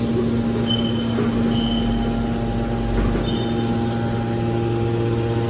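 Hydraulic power unit of a scrap metal baler running: a steady electric motor and pump hum with several fixed tones, and brief faint high whines about a half and one and a half seconds in.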